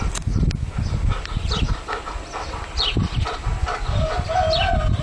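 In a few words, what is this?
rooster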